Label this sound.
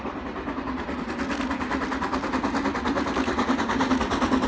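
steam train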